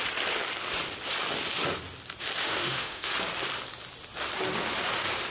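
Bubble wrap crinkling and rustling as hands handle it: a continuous crackling with irregular louder crackles.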